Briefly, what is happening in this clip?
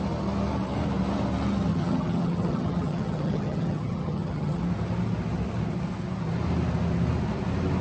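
Monster truck engines running at a low, steady idle and light throttle.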